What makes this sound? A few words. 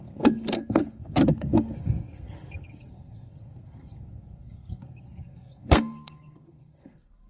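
air rifle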